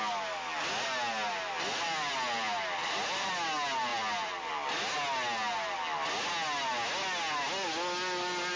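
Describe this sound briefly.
Drag-racing sprint motorcycle engine revved over and over while standing.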